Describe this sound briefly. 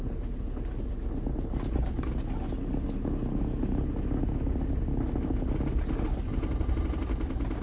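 Low steady rumble of a camper van's engine and tyres, heard from inside the cab as it drives slowly up the stern ramp and onto a ferry's vehicle deck.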